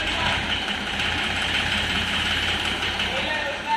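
A farm tractor's diesel engine runs steadily at idle, a low even rumble, with a steady hiss higher up.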